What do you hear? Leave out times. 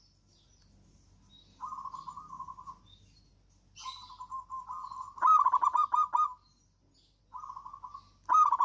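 Zebra dove singing.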